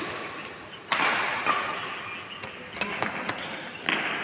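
A few sharp knocks and thuds, the loudest a little over a second in, each trailing off in the echo of a large hall.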